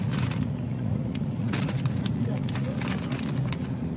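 Plastic bags of peeled garlic being handled, giving a few short sharp crinkles over a steady low hum.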